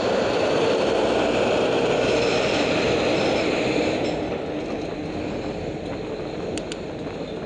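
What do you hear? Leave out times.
Heavy dump truck driving past at close range.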